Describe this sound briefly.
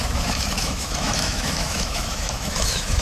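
A pair of bullocks walking as they pull a wooden plough through dry, clodded soil: faint scattered footfalls and scuffs over a low steady rumble.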